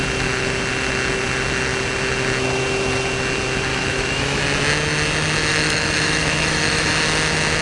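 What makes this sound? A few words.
RC plane motor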